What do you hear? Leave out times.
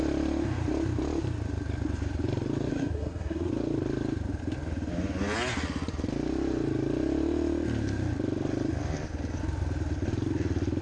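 Yamaha TTR230 trail bike's air-cooled single-cylinder four-stroke engine running under load, its revs rising and falling continuously as the bike is ridden.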